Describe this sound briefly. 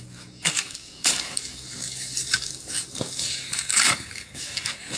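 A spade being driven into and levering up loose garden soil: irregular crunches and scrapes of the blade in the earth, with several sharp strikes.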